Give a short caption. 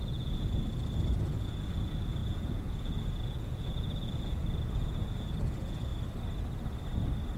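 Crickets chirping: a steady, high, slightly pulsing trill that carries on throughout, over a low rumble.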